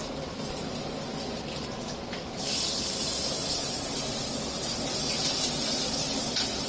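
Kitchen cooking sounds: a few clinks of pots and utensils over a steady low background noise. About two seconds in, a steady high hiss sets in and keeps going.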